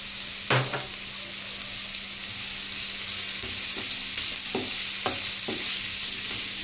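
Chopped vegetables sizzling in a hot nonstick frying pan, stirred with a wooden spatula that knocks and scrapes against the pan several times, loudest about a second in.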